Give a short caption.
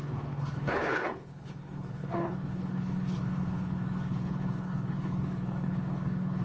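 Steady low machinery hum, like a running engine.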